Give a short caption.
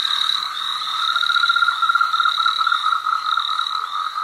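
A chorus of frogs calling: rapid trains of pulsed croaks, several callers overlapping.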